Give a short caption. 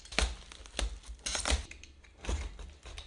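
Plastic or paper packaging being torn open and crinkled in quick, irregular rips.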